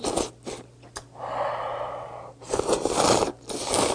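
A person slurping hot kalguksu noodles off chopsticks: several long, breathy sucking slurps, the loudest about three seconds in.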